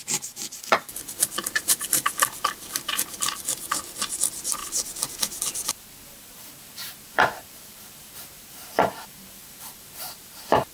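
Kitchen knife chopping quickly on a cutting board, about five strokes a second, for roughly six seconds. Four single, heavier knocks follow, a second or two apart.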